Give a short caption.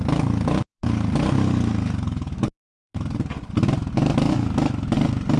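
Honda FourTrax 300 4x4 ATV's single-cylinder four-stroke engine working under load on a hill climb, revving up and down over and over as the throttle is worked.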